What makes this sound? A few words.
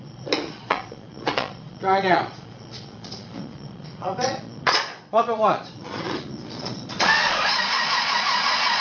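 engine starter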